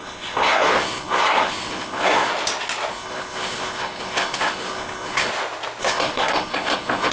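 Irregular knocks, clicks and scrapes of a chimney inspection camera and its push rod rubbing and bumping along a creosote-coated flue, with a quick run of clicks near the end, over a faint steady hum.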